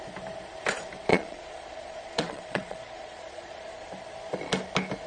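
Wooden boards knocking against each other and the workbench as they are handled and set down: a series of short, sharp knocks, the loudest about a second in, over a steady faint hum.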